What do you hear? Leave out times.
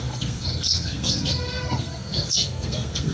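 Birds chirping outdoors.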